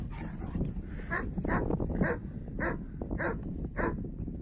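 Kangal shepherd dogs scuffling, with a run of six short barks, about one every half second, in the middle of the stretch.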